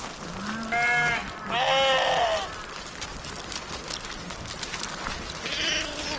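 A mixed flock of sheep and goats bleating: two loud bleats close together about a second in, and a fainter one near the end.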